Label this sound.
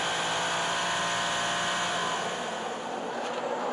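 race car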